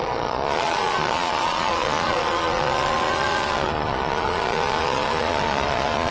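Car driving in tight circles, heard from inside: a loud, steady run of motor and road noise with a wavering tone that dips and rises in pitch, then holds level for the second half.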